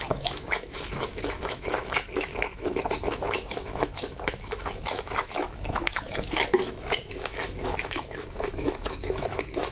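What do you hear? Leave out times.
Close-miked chewing of braised pig's trotters (jokbal): the chewy, gelatinous skin and meat worked in quick, dense bites and chews.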